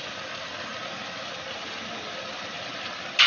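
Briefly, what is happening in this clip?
Steady roar of a pump-up pressure stove's burner under a wok of frying meat.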